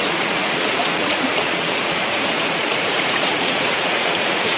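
Swift, shallow river rushing over rocks, a steady rapids sound.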